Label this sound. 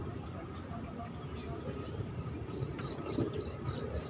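insect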